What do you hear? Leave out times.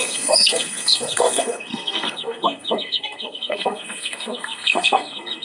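A group of young chicks peeping rapidly and without pause.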